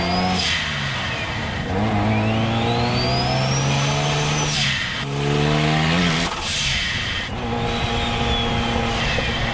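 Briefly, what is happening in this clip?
Mazda RX-7's turbocharged two-rotor 13B rotary engine accelerating hard through the gears, its pitch climbing and dropping at each shift. The big Borg Warner EFR 9180 turbo's whistle rises sharply during each of several pulls, and a short rush of noise comes at four of the gear changes.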